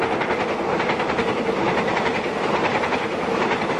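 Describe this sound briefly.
Electric commuter train passing close by.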